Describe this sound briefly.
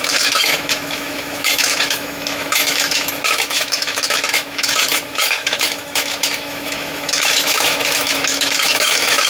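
Magnif motorized coin sorter running, coins clattering and clicking through it as they are fed in and sorted into the tubes, over a steady motor hum.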